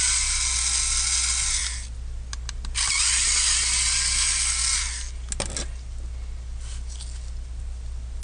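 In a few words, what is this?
electric screwdriver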